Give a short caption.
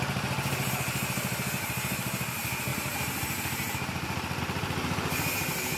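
Small petrol engine of a homemade three-wheeler running steadily under load as it carries riders, a fast, even pulsing beat.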